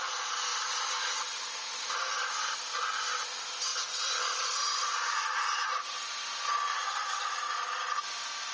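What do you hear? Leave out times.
Steel knife blank being ground on the abrasive belt of a bench grinder's belt-sander attachment: a loud, rasping grind that swells and eases with each pass of the blade.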